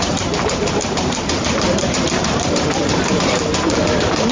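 Footsteps of a slow-walking procession on cobblestones: a quick, slightly irregular run of sharp clicks, about six or seven a second, over a low murmur of voices.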